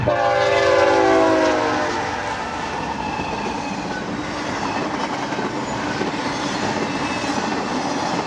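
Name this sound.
train horn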